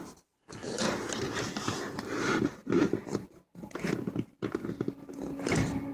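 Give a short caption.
Pet mice nibbling food and rustling the wood-shaving bedding inside their plastic hide: irregular crunching and scratching.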